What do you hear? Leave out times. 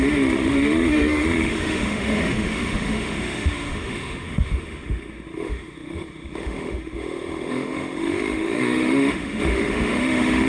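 Dirt bike engine revving hard and dropping back again and again as the rider accelerates and shuts off around a motocross track, with occasional thumps.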